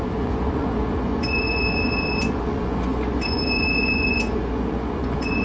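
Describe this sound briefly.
Audi TT MK1 instrument cluster's warning buzzer sounding three beeps as the cluster is powered up.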